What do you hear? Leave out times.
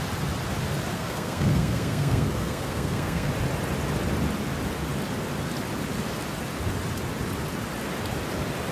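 Heavy rain falling steadily, with thunder rumbling several times.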